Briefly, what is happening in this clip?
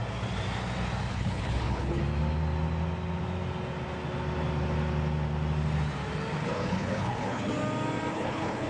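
Claas Jaguar 960 forage harvester chopping maize, with a Fendt tractor and silage trailer running alongside.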